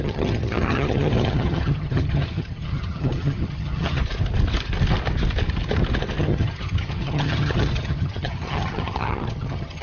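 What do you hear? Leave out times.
Downhill mountain bike ridden fast down a dusty, rooty dirt trail: a steady rush of tyre and wind noise with constant rattling knocks from the bike over the bumps.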